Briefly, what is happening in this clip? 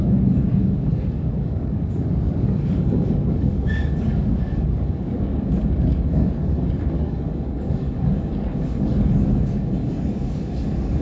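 Bombardier Incentro low-floor tram heard from on board while running along the track: a steady, continuous rumble of wheels and running gear, with a few faint clicks.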